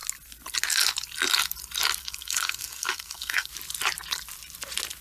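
Close-up chewing of raw sturgeon sashimi with its crunchy cartilage: irregular crunches and wet clicks, loudest about a second in.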